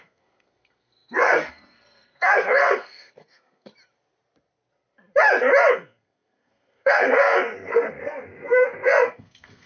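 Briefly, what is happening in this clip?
Female Doberman giving impatient demand barks over a late breakfast.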